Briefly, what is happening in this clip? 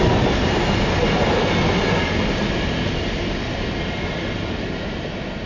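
An empty grain train's cars rolling past, the wheels clicking over rail joints with a steady rumble.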